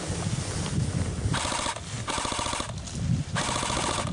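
Airsoft rifles firing on full auto: about four short bursts of rapid clicking shots, starting about a second in.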